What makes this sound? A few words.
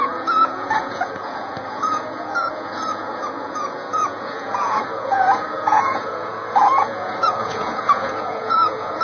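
puppy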